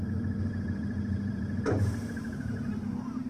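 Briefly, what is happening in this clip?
Stationary electric mountain train's onboard equipment humming steadily with a low and a high steady tone.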